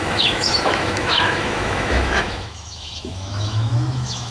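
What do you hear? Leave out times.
Small birds chirping busily.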